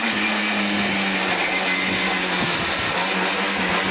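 Lada 2107 rally car's four-cylinder engine running at a steady pitch, heard from inside the cabin with road noise underneath.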